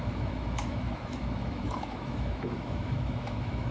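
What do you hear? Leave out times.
Scattered short clicks and handling noise from an ear pad being lined up and pressed onto a plastic headset ear cup.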